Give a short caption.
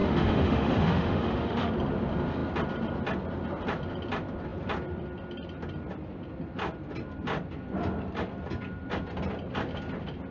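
Quay crane machinery heard from inside the operator's cab as the trolley travels back from the vessel to the quay: a steady mechanical hum with several held tones, broken by frequent sharp clicks and knocks.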